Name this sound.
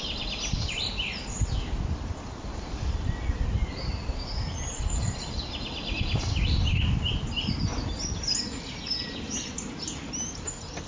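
sheep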